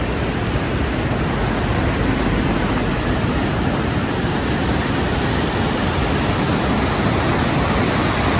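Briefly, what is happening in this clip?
Creek waterfall with water rushing steadily over rocks and rapids, a dense, even noise with no breaks.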